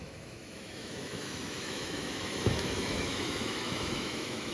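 Fountain firework (anar) spraying sparks with a steady hiss, with a single sharp crack about two and a half seconds in.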